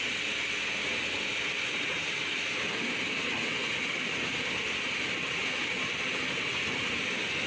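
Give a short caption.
Diesel engines of a tipper truck and a JCB backhoe loader running hard as the backhoe pushes the truck out of deep mud.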